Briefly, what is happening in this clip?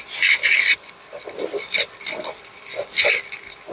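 Small precision screwdriver turning screws out of a Romoss PMT75 power bank's plastic case, making short, intermittent scraping and clicking sounds as the screws are worked loose.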